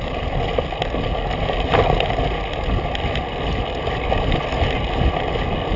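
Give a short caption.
Mountain bike ridden fast along a dirt forest trail, heard from a handlebar-mounted camera.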